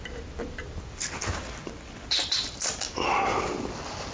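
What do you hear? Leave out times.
Short hisses of an aerosol spray can fired through a straw at a motor pulley's hub: three quick bursts.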